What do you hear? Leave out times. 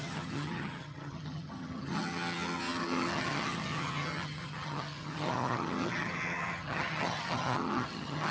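Yamaha four-stroke motocross bikes being ridden hard, revving up through the gears and dropping off the throttle again and again as they pass. The engine pitch climbs and falls over and over.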